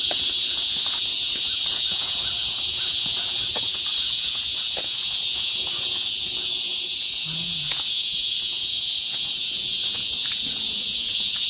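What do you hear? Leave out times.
Steady chorus of insects, an even high-pitched drone that runs without a break, with a few faint clicks now and then.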